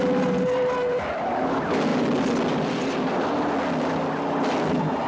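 Cars driving fast, with engine and tyre noise, in an action film's soundtrack.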